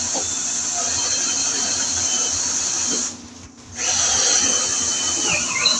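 Cordless drill boring through a wooden wall stud, running steadily, stopping briefly about halfway through, then drilling again.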